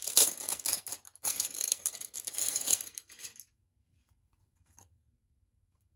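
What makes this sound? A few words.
album packaging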